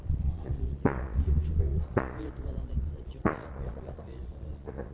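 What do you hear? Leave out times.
Four single gunshots.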